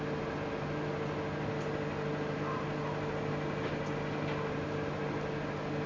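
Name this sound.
hum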